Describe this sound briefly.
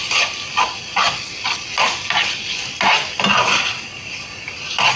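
Metal spoon stirring a thick sauce in a frying pan.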